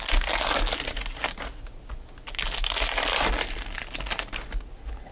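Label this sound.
card pack wrapper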